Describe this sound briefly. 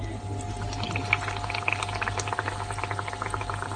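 A besan-battered potato chop frying in hot oil, sizzling and crackling.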